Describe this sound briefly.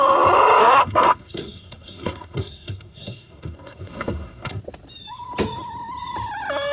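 Chickens calling.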